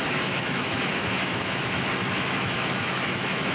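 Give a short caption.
Diesel locomotive-hauled passenger train running at close range: a steady engine drone under a constant rumble of wheels and carriages.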